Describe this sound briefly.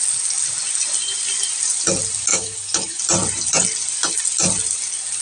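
Bhatura deep-frying in hot oil in an iron kadhai: a steady sizzle.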